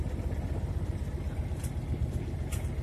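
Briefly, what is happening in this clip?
A vehicle engine idling steadily, heard from inside the cab as a low, even hum, with a few scattered sharp clicks and taps.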